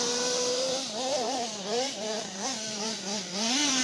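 Small engine of a Kyosho radio-controlled monster truck running, held steady for a moment and then revving up and down in quick throttle blips as the truck is driven.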